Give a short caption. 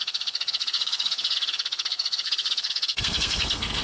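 A dense, continuous chattering chorus of many sparrows calling together: a flock-call lure recording of the kind played to draw sparrows in to traps.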